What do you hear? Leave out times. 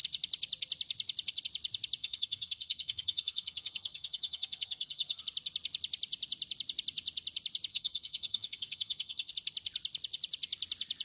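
A small songbird singing a fast, unbroken trill of sharp, high-pitched repeated notes. This is the rapid 'tembakan' (machine-gun) style used on masteran tapes for training cage songbirds.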